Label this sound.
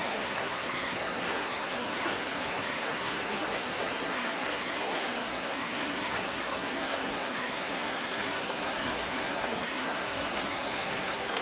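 creek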